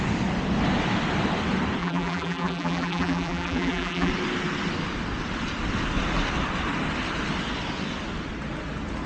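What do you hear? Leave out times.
Steady hiss of a wet city street.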